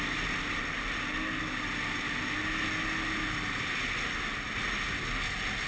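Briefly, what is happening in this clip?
Snowmobile engine under way, its pitch rising and falling over and over as the throttle is opened and backed off.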